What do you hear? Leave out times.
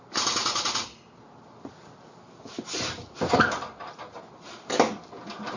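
Metal clanks and knocks of chain and pulling clamp during a frame-machine pull on a car's trunk lid.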